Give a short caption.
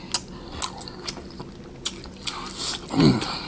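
Close-miked eating of chicken wings: wet chewing, lip smacking and biting as meat is pulled and sucked off the bones, with many short sharp clicks.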